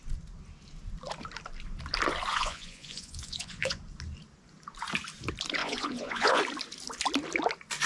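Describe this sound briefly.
Kayak paddle strokes in still, shallow water.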